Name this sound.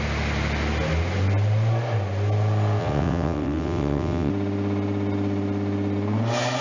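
car exhaust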